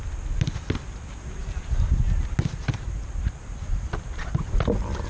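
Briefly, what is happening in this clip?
A football being kicked and slapping into a goalkeeper's gloves.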